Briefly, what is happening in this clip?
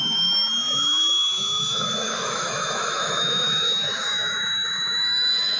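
Turbine engine and rotor of an army HAL Cheetah helicopter: a loud, steady whine that climbs slowly and evenly in pitch, over a continuous rushing noise.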